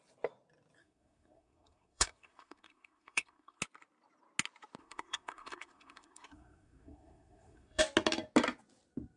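Sharp plastic clicks as a knife blade pries at the snap-fit bottom cover of a Eufy Homebase 2, spaced a second or so apart, then a quick cluster of louder cracks about eight seconds in as the cover comes free.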